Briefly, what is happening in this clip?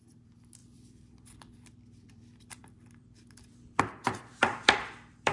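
A series of sharp taps or knocks.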